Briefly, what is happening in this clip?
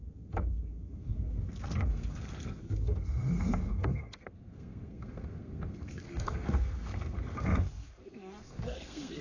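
Wind buffeting the microphone over water washing against a kayak hull.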